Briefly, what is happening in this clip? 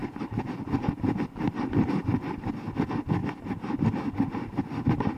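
Running footfalls and the jostling of a hand-held action camera on its own microphone, a steady rumble of rapid knocks.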